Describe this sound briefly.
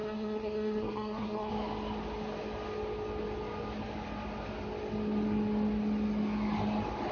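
Running sound heard inside the motor car of a Seibu 2000 series electric train.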